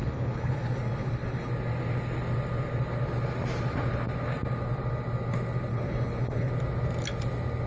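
Steady low hum of a bench power supply and cooling fan, with three small sharp clicks: two close together a little after four seconds in, and one more about six and a half seconds in.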